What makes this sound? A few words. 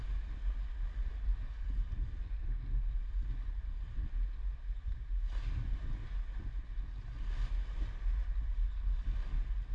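water splashing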